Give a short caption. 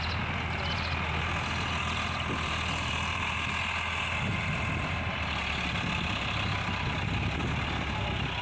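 Eicher 551 4WD tractor's diesel engine running steadily, a low drone with an uneven rumble beneath it.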